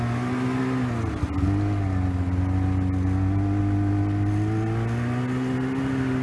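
Snowmobile engine running steadily under way. Its pitch dips a little over half a second in, then slowly rises, and the sound cuts off abruptly near the end.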